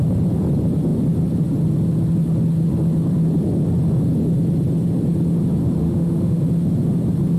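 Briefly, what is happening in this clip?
2006 Suzuki GSX-R1000's inline-four engine through a full carbon/titanium Yoshimura exhaust, running at a steady cruise. Its drone holds an even pitch that creeps slightly higher over the stretch.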